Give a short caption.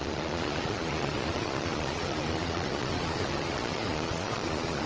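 Muddy floodwater rushing down the stepped stone overflow weir of a lake in flood: loud, steady pouring water.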